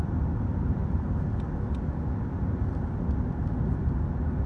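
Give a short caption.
Car driving on a highway, heard from inside the cabin: a steady low rumble of engine and tyres on the road.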